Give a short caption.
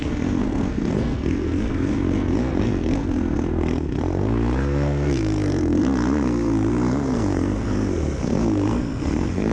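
Motocross bike engine ridden hard, its pitch rising and falling over and over with throttle and gear changes.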